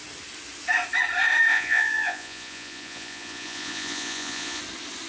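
A rooster crows once about half a second in, a call of about a second and a half that ends on a held note dropping at the end, over the steady sizzle of chicken cooking in a pot on a wood fire.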